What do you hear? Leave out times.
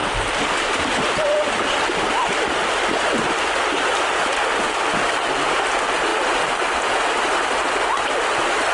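Steady rush of flowing stream water over rocks.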